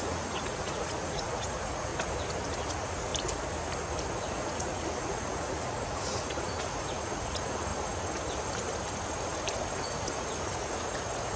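Insects chirring in a steady high drone over an even background hiss, with scattered small clicks.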